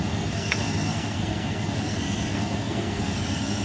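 A vehicle engine running with a steady low rumble, and a faint high whistling tone that rises, holds and falls about every second and a half.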